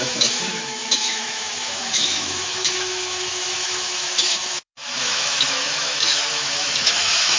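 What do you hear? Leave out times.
Julienned palm heart sizzling in a wok as it is stir-fried, the spatula clicking and scraping against the pan.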